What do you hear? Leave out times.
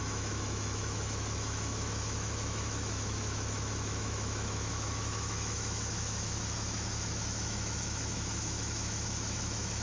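Sonalika tractor's diesel engine running steadily at working speed, powering a Kamdhenu thresher, heard close to the engine as an even, fast throb under a constant rushing hiss.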